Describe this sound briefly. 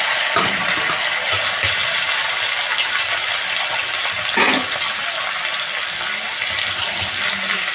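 Marinated chicken, onion, tomato and potato sizzling in hot oil in a metal karahi, stirred with a metal spatula that scrapes and clicks against the pan. The sizzle starts loud and slowly dies down as the pan cools under the added food.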